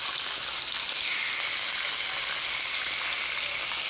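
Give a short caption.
Pieces of tulingan (frigate tuna) sizzling as they fry in hot oil in a wok.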